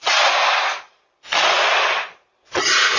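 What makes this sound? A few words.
door kick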